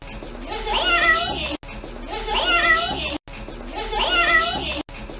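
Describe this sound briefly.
A young boy saying "meow" in imitation of a cat.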